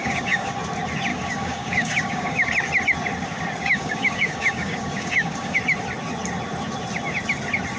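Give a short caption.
A flock of about three-week-old broiler chickens peeping and chirping, many short high calls overlapping without a break, over a steady hum.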